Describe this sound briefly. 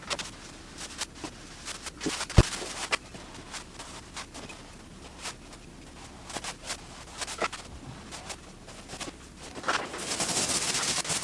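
Scattered light clicks and taps while primer is brushed on along the edges.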